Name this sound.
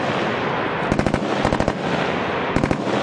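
machine gun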